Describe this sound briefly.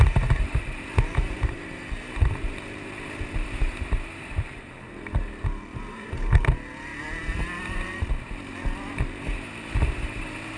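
Dirt bike engine revving up and falling back again and again through the throttle and gear changes, heard from a helmet-mounted camera, with frequent low thumps mixed in.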